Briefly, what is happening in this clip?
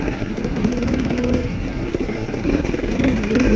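Dirt bike engine running while being ridden along a woods trail, its pitch rising and falling with the throttle.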